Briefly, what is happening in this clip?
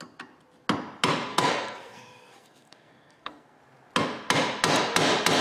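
Metal-on-metal hammer taps on a pick set against a tight wheel-bearing snap ring, working it loose. First a few separate ringing strikes.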